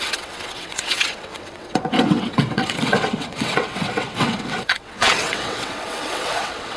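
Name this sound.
firewood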